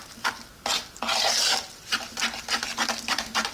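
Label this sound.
spoon stirring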